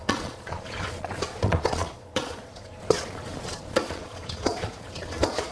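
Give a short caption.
Metal spoon stirring and scraping through raw diced chicken in a stainless steel mixing bowl, with repeated clinks of metal on metal and the wet slap of seasoned meat.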